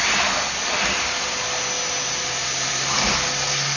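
Vacuum cleaner running steadily with a long hose and metal wand, its floor nozzle sucking over a fibreglass panel. The rushing suction carries a steady whine, with a few brief surges as the nozzle is worked.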